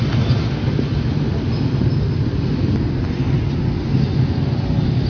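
Steady low rumble with a noisy haze and no distinct events, the kind made by wind on the microphone or a distant engine.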